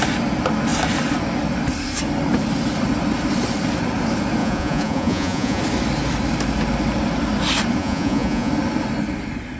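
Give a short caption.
Vacuum cleaner running steadily while its nozzle cleans out an empty plastic car air-filter housing, with scattered clicks and knocks against the plastic.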